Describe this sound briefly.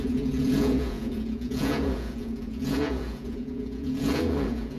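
Ford ST170 2.0-litre four-cylinder engine on Kawasaki ZX9R motorcycle carburettors, running with only the exhaust manifold fitted, so it sounds very raw.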